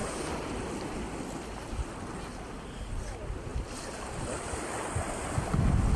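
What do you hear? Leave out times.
Wind blowing across the microphone over the wash of small waves on a sandy shore.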